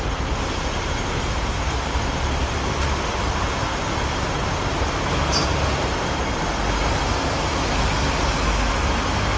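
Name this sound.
tram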